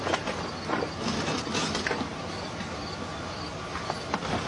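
A bear clawing and pulling at a pickup truck's bed, giving irregular knocks and scrapes of metal over a steady rushing noise.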